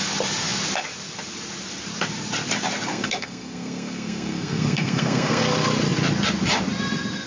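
A curved knife chopping and scraping into the thick, fibrous husk of a dry coconut, giving scattered sharp knocks at an irregular pace. In the middle a louder, unidentified sound swells up and fades away over a couple of seconds.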